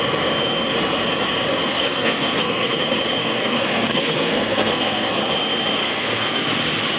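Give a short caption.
Jet airliner engines running loud and steady: a continuous rush with a high whine held on top.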